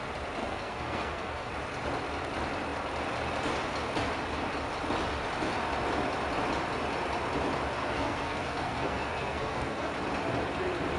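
Romanian LDH diesel-hydraulic locomotive running as it moves through the station, a steady rumble.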